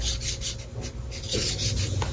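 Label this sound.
marker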